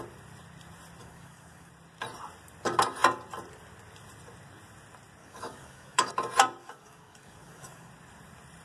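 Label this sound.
wrench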